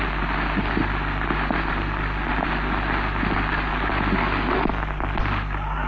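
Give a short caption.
Steady hiss and low hum of a worn early optical film soundtrack, crackling with scattered irregular clicks and pops.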